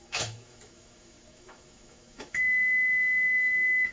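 A sharp click as a transport control on a Sony TC-765 reel-to-reel deck is pressed. About two seconds in, a steady, pure test tone starts from a Magnetic Reference Laboratory calibration tape. It is the reference tone used to check and set the deck's tape speed.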